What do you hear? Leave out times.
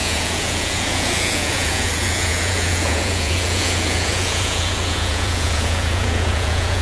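Mercedes-Benz Actros 1843 tractor unit's V6 diesel engine idling steadily.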